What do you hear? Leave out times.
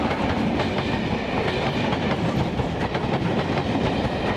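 HST test train with Class 43 diesel power cars passing through at speed: engine noise and a low rumble with wheels clicking over the rail joints.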